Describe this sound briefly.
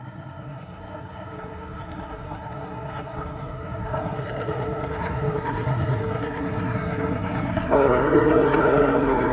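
ALCo WDM3A diesel locomotive with its 16-cylinder ALCo 251 engine growing louder as it approaches with heavy chugging.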